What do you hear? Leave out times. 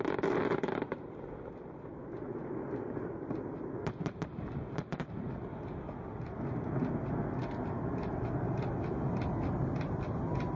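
Fireworks display: a rapid string of sharp bangs from bursting aerial shells.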